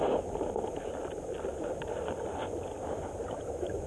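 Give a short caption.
Muffled river water heard underwater from a GoPro camera lying on the muddy riverbed.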